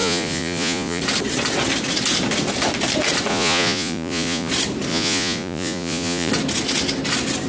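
Many camera shutters clicking rapidly and irregularly, overlapping one another: a crowd of press photographers shooting posed photos.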